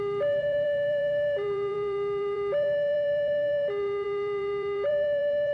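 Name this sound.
crossing alarm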